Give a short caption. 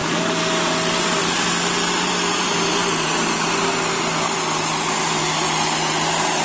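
John Deere pulling tractor's diesel engine running at full throttle under load as it drags the pulling sled.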